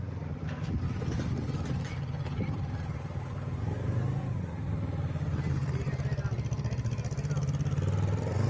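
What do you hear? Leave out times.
Honda CB500F's parallel-twin engine running at low speed.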